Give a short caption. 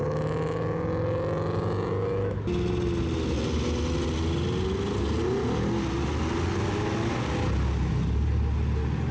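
Car engines and exhausts running as cars pull away one after another.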